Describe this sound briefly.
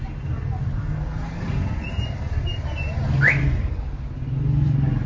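Street traffic.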